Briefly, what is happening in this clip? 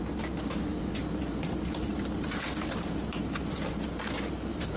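Light, irregular clicks and scratches of cats' claws and paws scrabbling on a corrugated cardboard scratcher as two cats tussle, over a faint steady hum.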